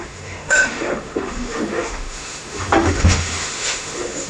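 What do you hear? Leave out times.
Stainless steel cookware being handled, with a wooden spoon stirring in a metal frying pan: scattered knocks and clatter.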